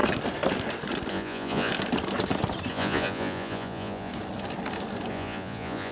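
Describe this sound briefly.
Bicycle riding over a rough, rocky trail: a steady rush of rolling noise with frequent short clattering knocks.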